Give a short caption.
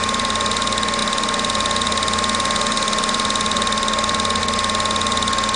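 Home-movie film projector running: a steady mechanical whirr with a fast, even clatter of the film advancing, and a thin steady whine.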